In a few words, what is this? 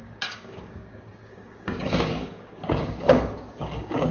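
cooking pot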